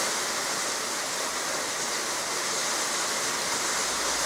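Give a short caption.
Small hail falling, a dense, steady hiss of many hailstones striking the ground.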